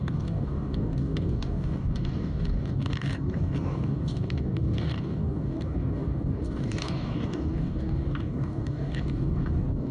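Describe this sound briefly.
Hands unhooking a grunt: scattered small clicks, crackles and scrapes as the hook and soft bait are worked out of the fish's mouth, over a steady low rumble.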